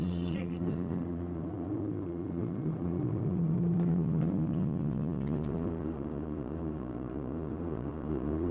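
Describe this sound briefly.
Honda Civic's B18C4 VTEC four-cylinder heard from inside the cabin while driving, its note rising and falling several times as the car speeds up and eases off, over steady road noise.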